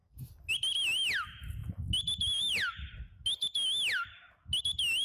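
A man whistles an imitation of a red-wattled lapwing's call through his hand. There are four shrill calls about a second and a half apart, each a wavering high note that slides steeply down.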